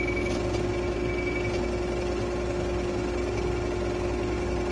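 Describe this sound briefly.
Drill press running, boring holes in a wooden board with a Forstner bit.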